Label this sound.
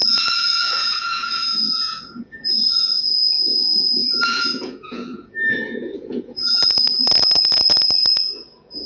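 train wheels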